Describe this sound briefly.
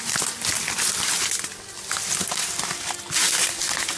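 Footsteps pushing through dense weeds and brush, with leaves and stems rustling and twigs crackling in irregular bursts.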